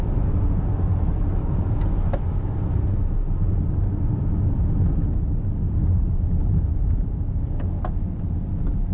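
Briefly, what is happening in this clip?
Car engine and road noise heard from inside the cabin while driving: a steady low rumble.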